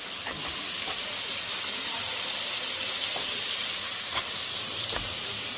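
Steady hiss of a thin waterfall's falling water, running low after a dry spell.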